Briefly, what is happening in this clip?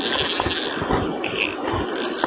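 Spinning reel clicking and whirring in two runs.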